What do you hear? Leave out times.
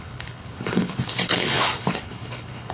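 A stiff LP-sized card sleeve being handled and turned over: card rustling and scraping against fingers, with small clicks and taps.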